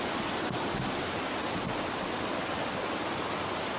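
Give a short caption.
Steady rush of a rain-swollen river running fast over rocks and an old dam.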